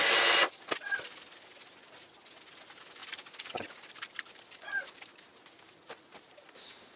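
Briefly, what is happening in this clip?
Roosters crowing.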